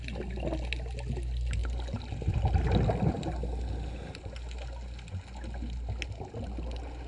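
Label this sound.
scuba bubbles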